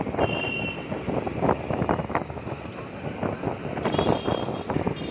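Scooter ride through street traffic: the scooter's engine and road noise with wind buffeting the microphone, and a few short, high horn beeps from the surrounding traffic about half a second in and twice near the end.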